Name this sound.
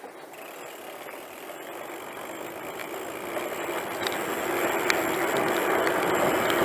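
bicycle tyres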